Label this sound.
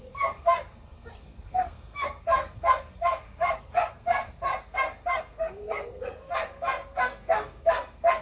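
dog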